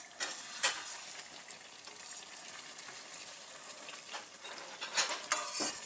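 Metal spatula stirring and turning taro pieces in a metal pan of simmering coconut-milk curry, with a few louder scrapes and clinks against the pan over a steady sizzle from the cooking curry. The sound cuts off suddenly near the end.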